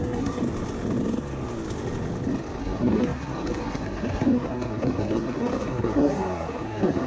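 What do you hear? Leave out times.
Dirt bike engine revving up and down under throttle as the bike is ridden, its pitch rising and falling over and over.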